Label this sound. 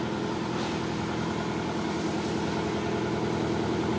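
engine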